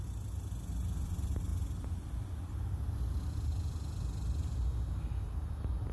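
Steady low rumble with an even hiss of outdoor background noise, and two faint ticks about one and one and a half seconds in.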